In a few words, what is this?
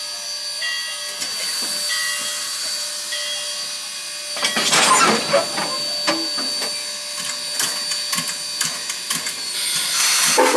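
steam locomotive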